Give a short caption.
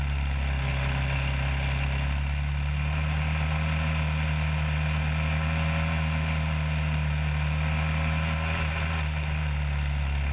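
An engine running steadily.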